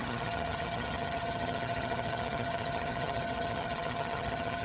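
2006 Honda 8 hp four-stroke outboard idling steadily in a test tank. It is running to flush out salt debris left in its cooling system after being stored without a freshwater flush.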